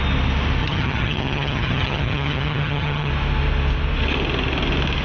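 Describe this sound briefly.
Busy city street traffic: a steady drone of vehicle engines with a low, continuous hum.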